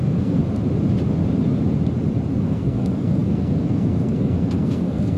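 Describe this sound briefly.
Steady low roar of an airliner cabin in flight, unchanging throughout.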